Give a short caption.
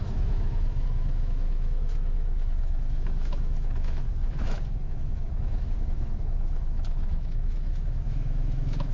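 Inside the cabin of a Suzuki Mehran, a small three-cylinder hatchback, driving slowly in traffic: a steady low rumble of engine and road noise, with engine notes rising and falling.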